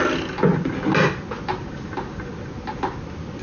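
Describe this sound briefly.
Electric household sewing machine stitching a seam along a fabric strip.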